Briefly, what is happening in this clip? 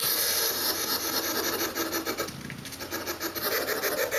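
Toothbrush bristles scrubbing a hedgehog's quills to work out matted food: a scratchy rasping made of quick, repeated strokes.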